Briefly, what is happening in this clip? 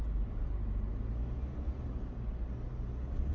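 Steady low rumble of a car's engine and tyres, heard from inside the cabin while driving at road speed.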